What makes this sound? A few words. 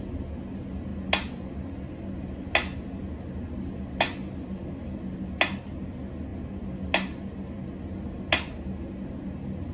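metronome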